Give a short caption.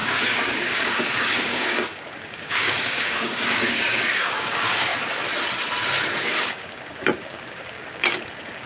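Homemade belt sander abrading thin wooden strips pressed against the moving belt: a loud, even sanding hiss in long spells, with quieter stretches between.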